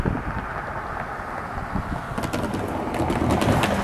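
Wind rumbling on the microphone, with a quick run of sharp clicks over the last second and a half.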